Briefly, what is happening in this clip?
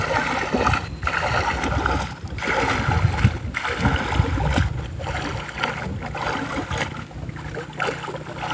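Water sloshing and splashing as a man wades waist-deep through swamp water, pushing a narrow wooden boat.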